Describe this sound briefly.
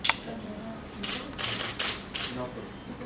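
Camera shutters clicking, in quick runs of three or four shots with single clicks between.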